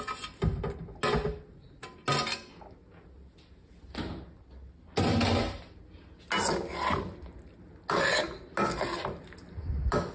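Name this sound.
spoon and pan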